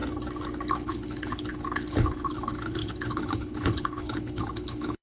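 Drip coffee maker brewing: coffee dripping and spattering into the glass carafe over a steady low hum, with two sharper ticks partway through. The sound cuts off suddenly near the end.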